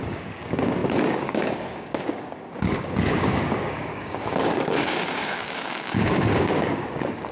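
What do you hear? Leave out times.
Fireworks going off in a steady barrage.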